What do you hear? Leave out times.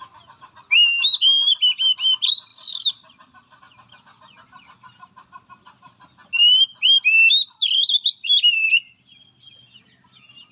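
Oriental magpie-robin singing in bursts.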